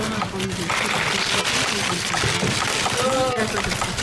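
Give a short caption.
Dry split reed strips clicking, snapping and rustling as they are handled and woven by hand into a reed mat, with sharp clicks scattered throughout.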